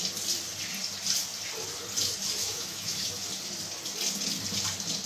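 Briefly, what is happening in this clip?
Kitchen tap running into a stainless-steel sink while dishes are washed by hand, with water splashing and scattered clinks and knocks of the dishes against the sink.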